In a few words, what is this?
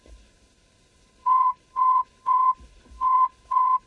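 dashboard chime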